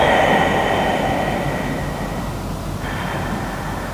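Slow, deep breaths from a woman holding a yoga stretch. One long breath starts at once and fades over about three seconds, and a second, softer one begins about three seconds in.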